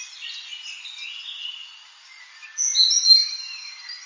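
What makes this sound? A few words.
songbird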